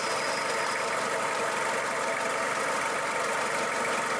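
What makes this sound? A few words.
diesel engine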